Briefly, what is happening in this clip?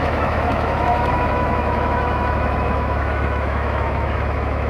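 Belarus MTZ tractor's diesel engine running steadily under load as the tractor pushes mud with its front blade, a steady low drone that gets a little quieter as the tractor moves away.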